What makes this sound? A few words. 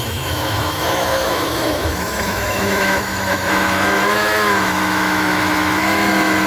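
blender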